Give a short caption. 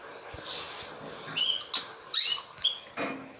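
Caged songbirds giving short, repeated chirps, with a few knocks from handling near the cage.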